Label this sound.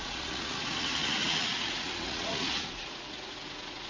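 truck engine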